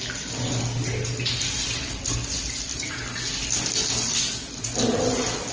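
A jet of water from a shower hose with its head removed, splashing onto a granite countertop and into the sink to rinse off dust. A steady splashing hiss that rises and falls as the jet moves.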